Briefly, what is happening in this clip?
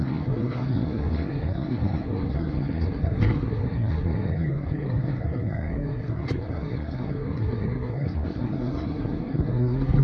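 Vehicle engine hum and tyre noise heard from inside the cabin while driving slowly over a bridge deck and onto a gravel road, with a few sharp ticks.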